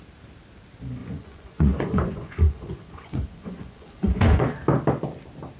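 Doberman-cross-Collie puppy playing on a wooden floor: paws and claws knocking and scrabbling on the boards in several short bursts, the loudest about four and a half seconds in.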